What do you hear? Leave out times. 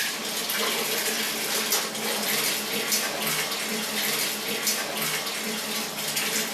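A faucet runs into a sink while dishes are washed, with short clinks of dishes and utensils now and then.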